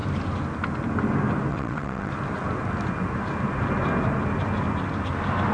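Airplane passing overhead after takeoff: a steady rumble that grows a little louder toward the end. A few faint clicks from a screwdriver on a hose clamp sit on top of it.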